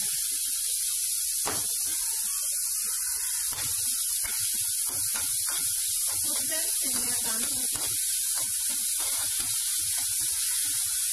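Chopped onions sizzling in hot oil in a steel kadai, a loud, steady hiss. A spoon stirs the onions, knocking and scraping against the pan.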